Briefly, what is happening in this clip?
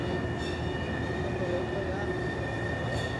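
Steady machinery noise in a steel-coil processing plant: a constant high-pitched whine over a lower hum, with scattered light clicks and knocks.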